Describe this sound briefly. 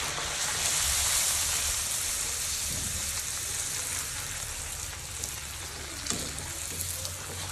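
Poori dough deep-frying in hot oil.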